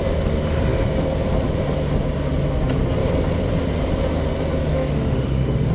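Yamaha XJ600's inline-four engine running steadily while riding, with wind and road noise. Near the end the engine note climbs as the bike accelerates.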